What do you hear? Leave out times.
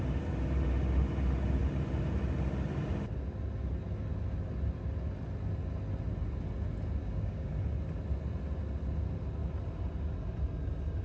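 Toyota Hilux camper driving along a rough mountain road: a steady low rumble of engine and road noise.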